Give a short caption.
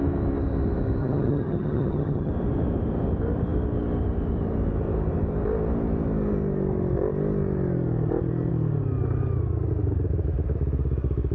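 Kawasaki Ninja 250R's parallel-twin engine through new aftermarket headers and exhaust, running hard under way.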